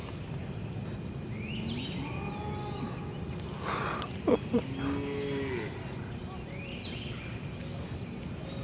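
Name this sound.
cow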